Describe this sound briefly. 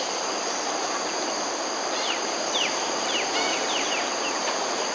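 Insect chorus: several high, steady, unbroken tones layered over a constant background noise.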